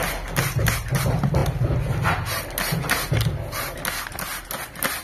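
Trigger spray bottle pumped in quick repeated squirts onto a fabric headrest, about three sprays a second, with a low rumble underneath in the first half.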